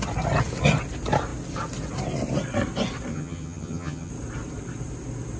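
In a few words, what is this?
dog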